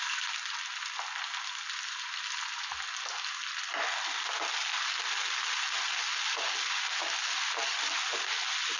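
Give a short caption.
Chopped onions and green chillies frying in hot oil in a kadai, the sizzle starting abruptly as the onions go in. A wooden spatula stirs them with scattered sharp knocks and scrapes against the pan.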